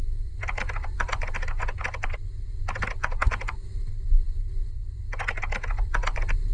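Computer keyboard typing in three quick runs of keystrokes with short pauses between, one run for each line of on-screen text, over a steady low hum.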